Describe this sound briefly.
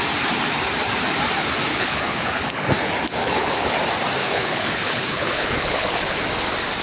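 Rushing water of a rocky stream and waterfall cascade.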